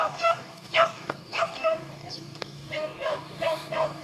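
Pack of hunting dogs barking and yelping in quick succession, about two high yelps a second, as they chase wild boar.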